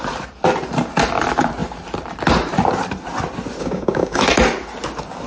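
A mail package being torn open by hand: paper and cardboard packaging rustling and ripping, with a few sharp snaps along the way.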